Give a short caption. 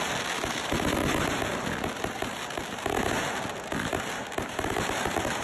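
Consumer fireworks going off.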